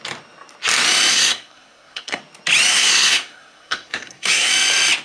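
Power drill spinning cylinder-head bolts out of a small motorcycle engine in three short runs, each a whine that rises and then holds steady. Small clicks come between the runs.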